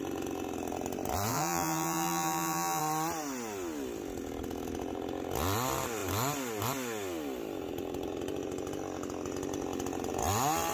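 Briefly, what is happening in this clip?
Neo-Tec NCS5800 58cc two-stroke chainsaw bucking ash logs.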